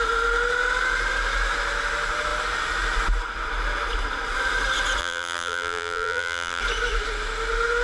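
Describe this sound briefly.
Electric go-kart motor whining, its pitch climbing again and again as the kart accelerates and dropping back into the corners, over a steady low rumble heard from on board the kart.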